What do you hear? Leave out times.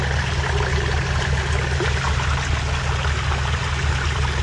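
Small mountain stream trickling over sheet rock.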